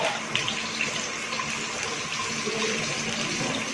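Onions frying in ghee in a pan on a gas stove: a steady sizzling hiss with faint scattered crackles.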